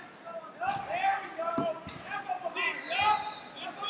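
Wrestling shoes squeaking repeatedly on a rubber wrestling mat as two wrestlers grapple and one shoots for a takedown, with a few dull thuds of bodies and feet hitting the mat, in a reverberant hall.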